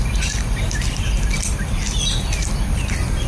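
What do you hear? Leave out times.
Birds chirping, many short wavering calls overlapping one another, with sharp ticking notes among them and a low rumble underneath.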